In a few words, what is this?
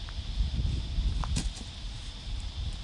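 wind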